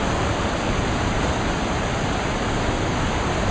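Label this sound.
river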